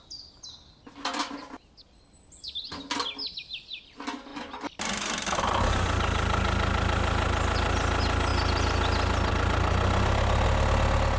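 Birds chirp with small clicks and scrapes of sand buckets being handled. About five seconds in, a tractor engine starts and runs steadily at idle with a low rumble, then cuts off suddenly just before the end.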